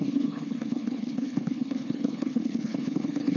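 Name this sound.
motorcycle engine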